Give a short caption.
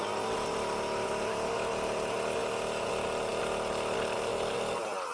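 Petrol chainsaw running while cutting wood, its engine note rising and falling as the throttle is worked.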